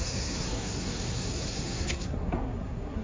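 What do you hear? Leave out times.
Aerosol can of nano waterproofing spray hissing as it mists a suede sneaker.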